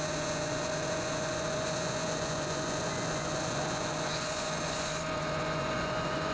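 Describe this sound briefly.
Electric motor and pusher propeller of a Skywalker 1900 FPV plane whining steadily in flight, heard through the onboard camera over a steady rush of air.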